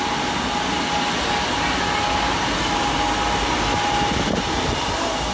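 Steady rushing background noise with a faint steady hum, and a single thump about four seconds in.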